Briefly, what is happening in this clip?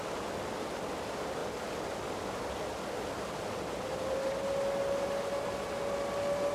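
Steady rush of water pouring from the outlet pipes of a stone weir.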